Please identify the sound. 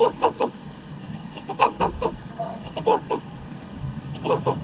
Barking Squirrel in the City
A very chatty squirrel in my backyard (apartment building backyard, surrounded by other buildings, cement ground, nearby street) in Los Angeles is trying to warn me and my cat to stay away from him.
He chirps, barks, shakes his tail at us and about half way through the recording does some angry threatening barks (after I dropped something... I cut that out).